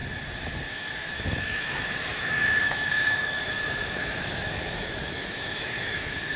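Mitsubishi F-2 fighter's General Electric F110 turbofan at taxi power: a steady high whine over a low rumble, swelling slightly about two and a half seconds in.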